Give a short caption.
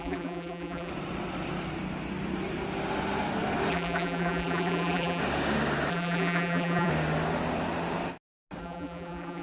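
A diesel tour bus climbing a bend and passing close.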